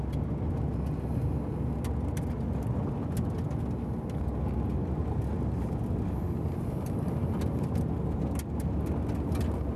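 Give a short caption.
Car driving on a dirt road, heard from inside the cabin: a steady low rumble of tyres and engine, with scattered sharp ticks throughout.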